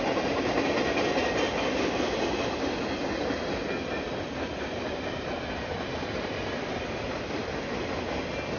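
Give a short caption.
Freight cars rolling past on the rails: a steady rumble and clatter of wheels over the track that swells and eases in loudness a couple of times.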